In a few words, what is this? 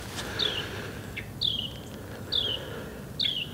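bird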